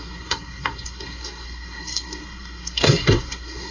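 Screwdriver and hands working on the ignition points of a Homelite XL-76 chainsaw: a few faint metal clicks, then two sharp metallic knocks about a quarter second apart about three seconds in, over a steady low hum.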